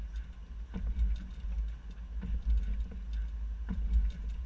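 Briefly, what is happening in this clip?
Low, uneven rumble of road and wind noise on a camera mounted at the back of a slowly moving SUV, with scattered light clicks and knocks from the hitch bike rack and the bike it carries as the vehicle rolls over alternating speed bumps.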